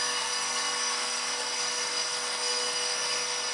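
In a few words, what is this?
milling machine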